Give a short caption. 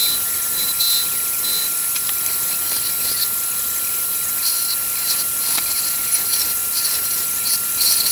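Wood lathe spinning a wooden handle while a flat turning chisel held on the tool rest shaves it: a steady high hiss with fine crackle, over a thin steady tone.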